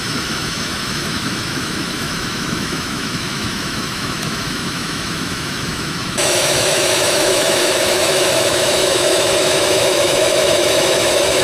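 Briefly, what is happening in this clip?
Gas canister camping stove burning with a steady hiss while heating water.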